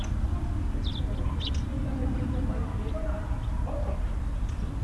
Mariánské Radčice, Tschechische Republik - Village fair from outside the village
Village fair from outside the village.